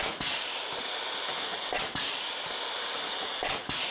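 Hanson Rivet AutoFast AF60 auto-feed blind riveting tool setting rivets one after another, each rivet giving a pair of sharp snaps about a quarter second apart, three times at a steady pace of about one every 1.7 seconds, over a steady hiss.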